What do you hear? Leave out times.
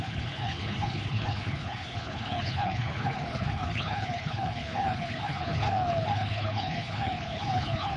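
A siren-like signal of quick falling notes repeats steadily and evenly, without a break, over a low rumble of traffic.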